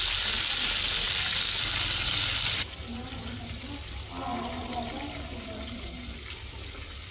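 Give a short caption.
Fish pieces sizzling in hot oil in an iron tawa, a loud steady frying hiss.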